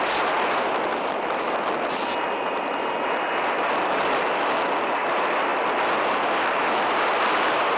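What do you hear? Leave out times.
Steady rushing noise carried on the audio channel of an analog 5.8 GHz FPV video link while the model aircraft is in flight.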